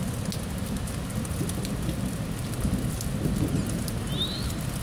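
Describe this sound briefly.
Steady rain falling on wet ground, with scattered drips tapping close by and a low rumble underneath.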